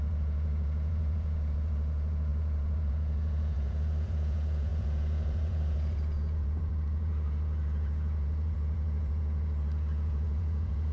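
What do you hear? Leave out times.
Steady low hum of an idling engine or motor, unchanging in pitch.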